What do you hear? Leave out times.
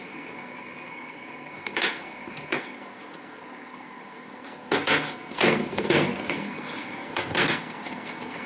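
Hand-crafting sounds of air-dry clay figures being shaped.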